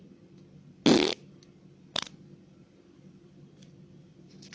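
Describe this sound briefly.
Fart noises in short separate bursts.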